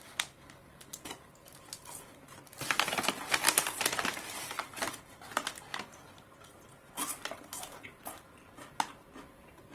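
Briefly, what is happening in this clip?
Paper bag crinkling and rustling as hands open it out and fold it back around loose fries.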